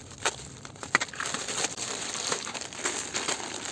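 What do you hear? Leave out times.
Plastic packaging crinkling and rustling in hands as a plastic-wrapped parcel and its bagged items are unwrapped, in bursts with short pauses.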